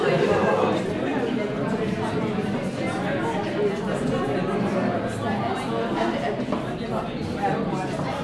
neoscenes: Field Gallery opening
Jodi meets Kim.
Berlin, Germany, 1 June 2008